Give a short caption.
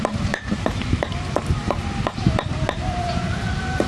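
Meat cleaver chopping raw pork on a round wooden chopping board.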